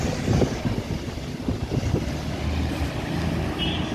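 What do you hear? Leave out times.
Volvo FL fire engine's diesel engine running as it pulls out of the station.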